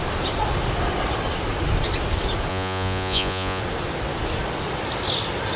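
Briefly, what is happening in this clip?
A pigeon cooing.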